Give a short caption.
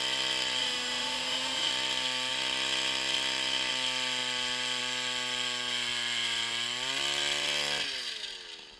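Gas-powered ice auger engine dropping to idle.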